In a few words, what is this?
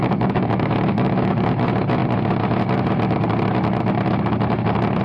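dragster engine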